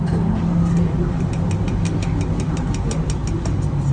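Round metal flour sieve being shaken to sift flour and baking powder into a bowl, its mesh and rim giving light, regular ticking about five times a second from a little over a second in, over a steady low hum.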